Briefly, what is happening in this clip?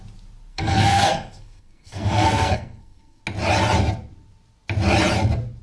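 Steel hand file rasping across a steel hammer head.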